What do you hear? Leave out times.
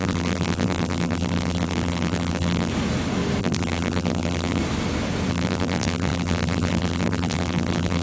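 Laser cutting machine running during a cut: a steady hiss with a low hum from its air assist and fans.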